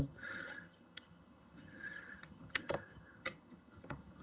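A small pick working at the snap ring in a longboard wheel's hub: a few faint, irregular clicks with light scraping between them.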